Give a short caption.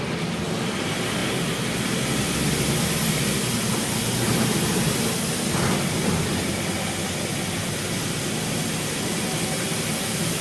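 Cabin sound of a Scania N230UB single-decker bus under way: diesel engine running under steady road and tyre noise.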